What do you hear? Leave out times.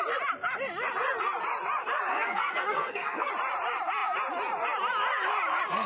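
Several dogs barking and yelping without a break, a dense din of many overlapping, wavering cries as they fight and attack.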